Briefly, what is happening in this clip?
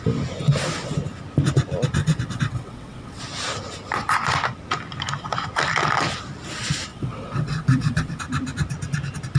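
Coloured pencil scratching on paper while a drawing is shaded in.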